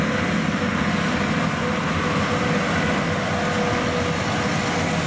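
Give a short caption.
John Deere 9520RX tracked tractor's Cummins 15-litre six-cylinder engine running steadily under load as it pulls a loaded fertilizer spreader, with a low rumble and a thin steady whine.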